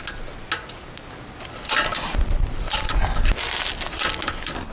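Metal clicks and clinks of a wrench and socket working the lug bolts of a BMW M4's wheel. Wind buffets the microphone in a strong gust from about two to three and a half seconds in.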